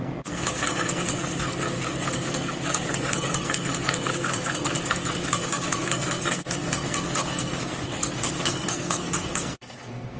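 Wire whisk beating in a stainless steel mixing bowl in rapid, even strokes, scraping against the metal as oil is whisked into the dressing to emulsify it. The whisking stops about nine and a half seconds in, leaving a steady low hum.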